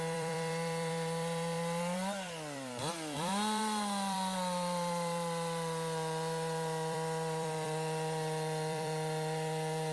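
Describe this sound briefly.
Ported Husqvarna 51 two-stroke chainsaw with a hand-filed .325 chain cutting through soft pine, holding high revs steadily through two long cuts with a brief dip in revs between them.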